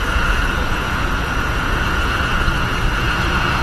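Steady rush of flowing river water, with a low rumble of wind on the microphone.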